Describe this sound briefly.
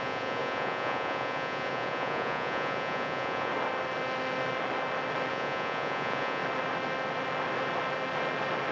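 Onboard sound of an RC Sky Surfer foam glider.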